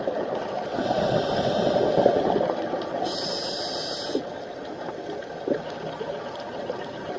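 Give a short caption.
Scuba diver breathing through a regulator underwater.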